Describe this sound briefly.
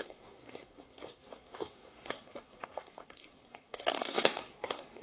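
Close-miked chewing of a homemade cheeseburger: repeated bites and a steady run of short chewing clicks and crunches.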